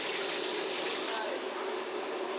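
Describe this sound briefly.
Steady rushing of a gas wok burner.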